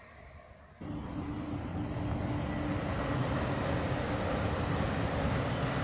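Electric passenger train approaching on the line, its running noise coming in abruptly about half a second in and staying loud, with a steady hum through it and a single sharp click near the end.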